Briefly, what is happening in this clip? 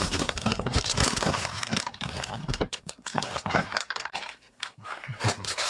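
Brown paper takeout bag and paper food wrapper crinkling and rustling as they are handled and opened.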